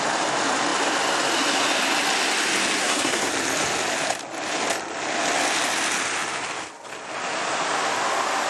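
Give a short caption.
Marx 1666 toy steam locomotive running on FasTrack.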